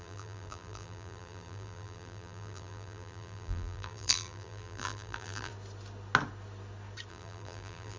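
Metal spoon clinking and tapping against a ceramic bowl and a small jar as dry yeast is spooned out: a few scattered clinks, the sharpest about four and a half seconds in, over a steady low hum.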